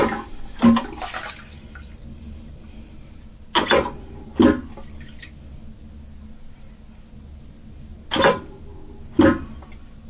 toilet won't flush / no water in tank
bathroom, flush, toilet, water, washroom, restroom, flushing